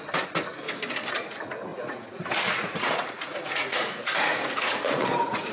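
Table-football play on a Bonzini table: the rods sliding and rattling in their bearings, with quick clicks and knocks as the figures strike and block the ball.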